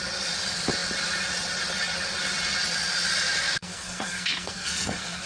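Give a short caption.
Pieces of wood knocking as they are set down and handled on a concrete floor.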